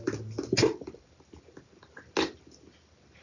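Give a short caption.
Children drinking from plastic sports-cap bottles: quiet sips and swallows with four sharp mouth clicks at irregular intervals.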